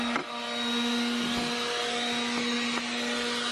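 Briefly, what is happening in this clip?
Handheld electric sander running steadily on a boat's cap rail during fairing work, a constant motor hum with a rough sanding hiss over it that grows and fades as the pad works the surface.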